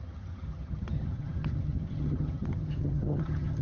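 Wind buffeting the camera microphone: an uneven low rumble that grows louder through the second half.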